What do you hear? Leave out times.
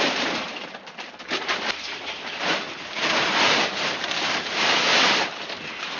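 Plastic tarpaulin rustling and crinkling in loud swells as it is pulled and spread over a timber frame.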